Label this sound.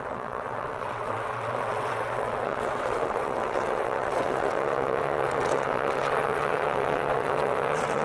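car tyres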